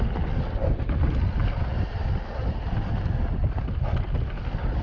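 Wind buffeting the microphone of a rider on a bicycle rolling down a dirt trail, with a steady low rumble from the tyres and many small knocks and rattles from the bike on the rough ground.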